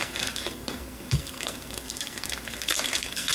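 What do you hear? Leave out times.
Foil trading-card packs being torn open and crinkled by hand.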